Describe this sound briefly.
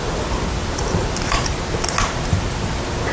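Metal vegetable peeler scraping the skin off a russet potato in quick strokes, each one a short sharp scrape or click.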